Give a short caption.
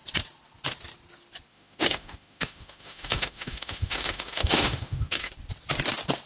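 Dry twigs, stems and leaves crackling and snapping as a person works and moves through brushy undergrowth.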